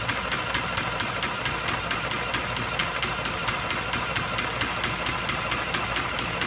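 Small electric mini sewing machine running steadily, its motor humming under a fast, even tapping of the needle mechanism at about six strokes a second.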